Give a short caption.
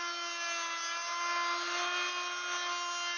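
Handheld rotary tool on a homemade copy milling machine, running at a steady high whine while its bit cuts a turning wooden lure blank, with an even, rasping cutting noise throughout.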